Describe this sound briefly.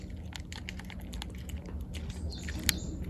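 Cat chewing a mix of dry kibble and wet food right at the microphone.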